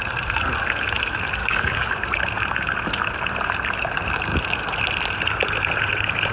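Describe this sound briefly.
Water jetting steadily from a high-flowing leak through a crack in a concrete water tank wall, spraying and splashing below.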